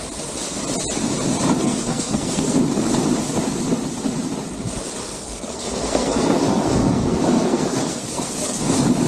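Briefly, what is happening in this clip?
Snowboard sliding and scraping over groomed snow, with wind rushing over the camera microphone. The noise is steady and loud, and eases off briefly a few times along the way.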